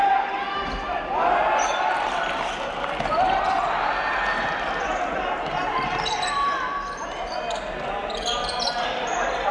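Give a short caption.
Basketball game sound in a large hall: a ball dribbled on the hardwood court over a steady mix of voices from players and benches.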